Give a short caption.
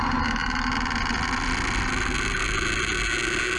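Two-stroke kart engine (BMB HAT) heard onboard, running at high revs.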